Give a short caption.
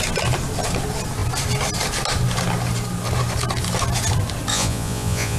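Cardboard hobby box of trading cards being opened and handled with gloved hands: faint, scattered clicks and rustles of the card stock.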